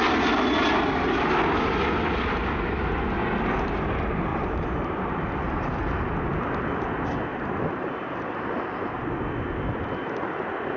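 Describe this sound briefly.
Boeing 737-800's twin CFM56-7B turbofan engines at takeoff thrust as the jet lifts off and climbs away.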